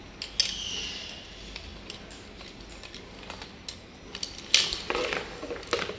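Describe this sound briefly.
Handling noise as the motor cable and its plastic connectors are pulled through the scooter's metal deck: scattered clicks, taps and rustling.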